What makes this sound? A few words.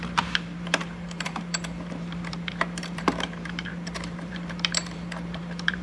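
hand tools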